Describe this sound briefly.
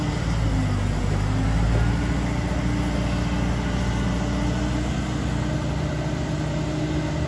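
Liebherr A924C Litronic wheeled material handler's diesel engine running steadily while its hydraulics work the boom, raise the cab and slew the machine.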